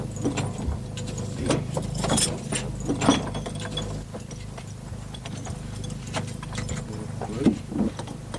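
Irregular clinks and rattles of a Mongolian shaman's costume ornaments as the shaman whirls, over a steady low hum.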